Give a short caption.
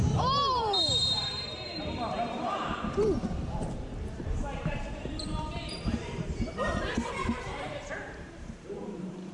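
Basketball being dribbled and bouncing on a gym's hardwood court, with voices calling out across the hall.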